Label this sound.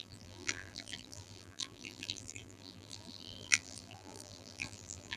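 ladle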